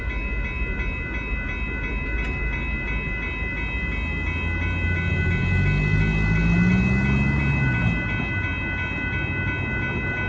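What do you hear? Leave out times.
Railroad grade-crossing warning bells ringing steadily over the low rumble of a passing Amtrak passenger train.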